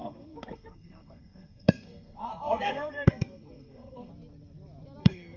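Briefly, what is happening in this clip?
A plastic volleyball being hit back and forth in a rally.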